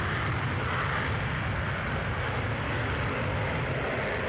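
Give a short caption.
F/A-18 Hornet jet engine roaring loudly and steadily across the airfield.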